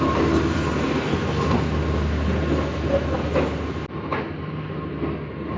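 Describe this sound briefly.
Pakistan Railways passenger coaches rolling past at close range, with the wheels clacking over rail joints over a steady low hum and rumble.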